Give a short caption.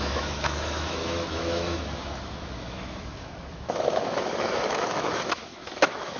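Skateboard wheels rolling over rough street pavement in a steady grinding rush, broken by sharp clacks of the board hitting the ground several times.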